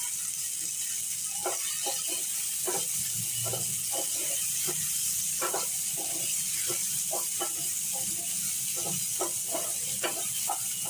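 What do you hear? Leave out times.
Chopped onion and tomato with cumin seeds and dried red chillies sizzling steadily in hot oil in a non-stick kadai, with frequent short taps and scrapes of a spatula stirring them against the pan.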